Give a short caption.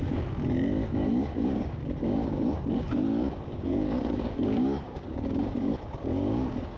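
Enduro motorcycle engine climbing a rocky trail, revving up and falling back over and over as the throttle is worked, with many short drops in power.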